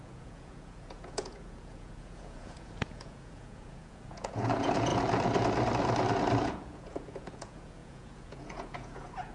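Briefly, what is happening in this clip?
Domestic electric sewing machine stitching a buttonhole.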